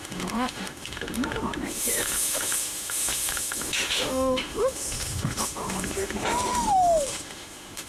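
Oil sizzling on a Blackstone flat-top gas griddle, with a louder spell of hiss about one and a half to three and a half seconds in. Wordless voice sounds rise and fall over it.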